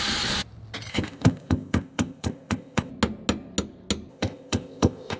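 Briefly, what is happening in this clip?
DeWalt DCD791 cordless drill boring pilot holes through a steel snow plow deflector plate.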